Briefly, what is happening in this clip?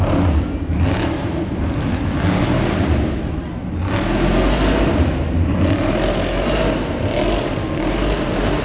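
Off-road pickup truck's engine revving hard and easing off as it is driven around a dirt course, with the noise of a crowd's voices underneath.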